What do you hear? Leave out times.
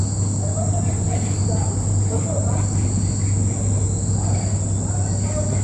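Marker pen squeaking and scratching on a whiteboard in short strokes while words are written, over a steady high-pitched whine and a low hum.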